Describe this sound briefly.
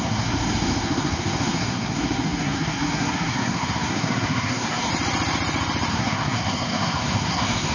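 Two-wheel hand tractor, modified as a brush mower, running steadily as it clears undergrowth and leaf litter.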